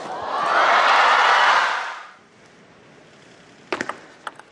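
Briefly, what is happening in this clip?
Table tennis ball clicking off rackets and table through a quick rally.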